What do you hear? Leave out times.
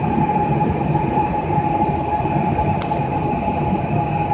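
Gwangju Metro Line 1 subway train running, heard from inside the car: a steady rumble of wheels on the track under high, steady whining tones.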